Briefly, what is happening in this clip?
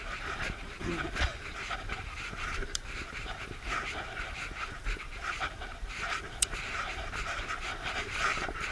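A cyclist breathing hard while pedalling, over a steady rumble of wind on the microphone.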